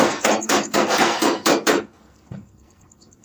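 Ratchet wrench on a long socket extension tightening the timing-chain tensioner bolt on a Toyota 2TR engine: a quick run of sharp metallic clicks, about four a second, that stops about two seconds in, with one faint knock after.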